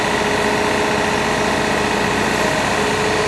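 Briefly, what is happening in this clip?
Heavy all-terrain crane's diesel engine running steadily at idle.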